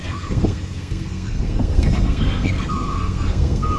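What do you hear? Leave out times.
A heavy diesel truck engine running as the loaded truck drives slowly along the pier and up the ferry's loading ramp.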